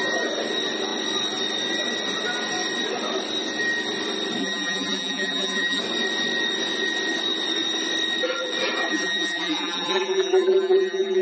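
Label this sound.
lathe motor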